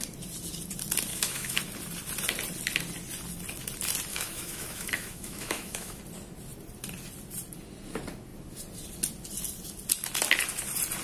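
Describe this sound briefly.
Soft reformed gym chalk crushed between the fingers in a bed of chalk powder: dry crumbling and crunching.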